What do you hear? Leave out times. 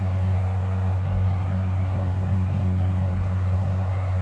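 Diesel engine of a Komatsu crawler bulldozer running steadily, a deep constant drone with a faint whine that rises and falls in pitch.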